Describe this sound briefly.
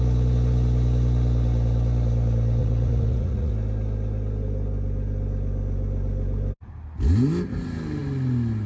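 BMW M340i's 3.0-litre turbocharged straight-six cold-starting through a Mastery of Art & Design catback exhaust with downpipe.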